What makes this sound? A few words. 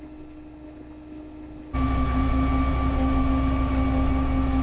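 tow truck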